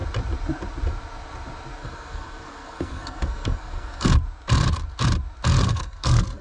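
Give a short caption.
Power drill with a Phillips bit driving a screw into a light strip's support strip. A run of about six sharp knocks.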